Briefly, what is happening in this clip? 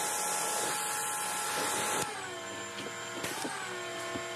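Pressure washer spraying a plastic car fender liner: a steady motor whine under the hiss of the water jet. It cuts out with a falling pitch and starts again several times as the trigger is released and squeezed.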